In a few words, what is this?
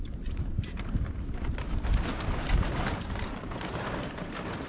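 plastic tarp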